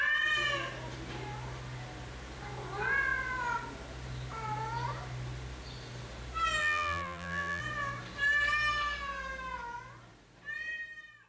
Rue Alkadira, Asilah, Morocco - Cats wailing
Two cats crying, one cat was up high on a wall the other (smaller cat) on the ground level near to where I stood.
(Recorded with a Zoom H5 and Soundman OKM I Solo)